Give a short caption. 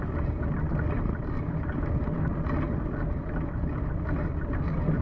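Bicycle riding over a rough, wet dirt track, heard through a bike-mounted camera: steady wind noise on the microphone and tyre rumble, with frequent small rattles and knocks over the bumps.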